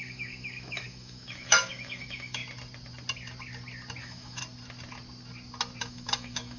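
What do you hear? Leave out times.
Clicks and knocks of a metal electrical back box and cable being handled and fitted against house siding.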